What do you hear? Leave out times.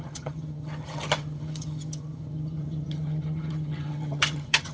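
Bulldog rooting headfirst in a galvanized metal tub of dog coats.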